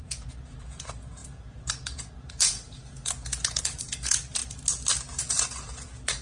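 Hands unwrapping a taped plastic PanPastel set: scattered sharp plastic clicks with some crinkling and tearing, one loud click about two and a half seconds in and busier handling in the second half, over a steady low hum.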